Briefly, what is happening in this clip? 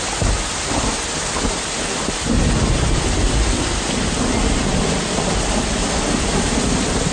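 Sea surf breaking on a shore, a deep steady wash.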